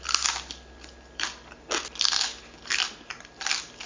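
Close-up chewing and crunching of crispy roast pig skin (lechon), a string of irregular crunches several times over the four seconds.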